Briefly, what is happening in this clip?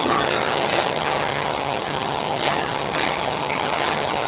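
Open-air countryside ambience: a steady background hiss with scattered short bird chirps and whistles, and a few brief brushing sounds.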